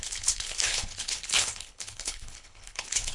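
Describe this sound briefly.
Crinkling of a plastic trading-card pack wrapper being handled, a dense run of irregular crackles.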